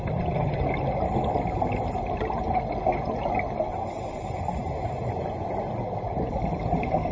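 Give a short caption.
Scuba diver breathing through a regulator underwater.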